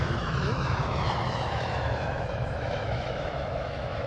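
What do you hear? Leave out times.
Douglas DC-3's twin radial piston engines running as the aircraft rolls past on its main wheels and draws away, the sound fading slowly with a falling, whooshing sweep.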